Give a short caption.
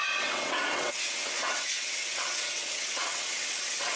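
A foundry moulding machine runs with a steady hum and hiss.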